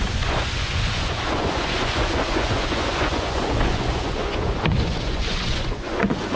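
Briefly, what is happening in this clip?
Wind buffeting an action camera's microphone, mixed with the rushing hiss of water spray thrown up by a wakeboard carving across the water. The noise is steady and loud.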